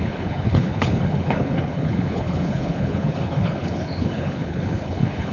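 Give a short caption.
Wengernalpbahn electric rack-railway train running, heard from on board: a steady low rumble with irregular sharp clicks and knocks from the wheels and track.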